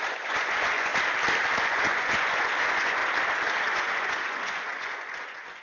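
Audience applauding in a lecture theatre, a dense steady clapping that fades slightly near the end and then cuts off abruptly.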